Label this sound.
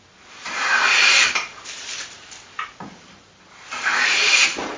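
hand plane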